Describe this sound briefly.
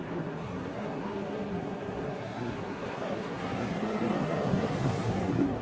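Wind buffeting the microphone over a steady wash of sea waves.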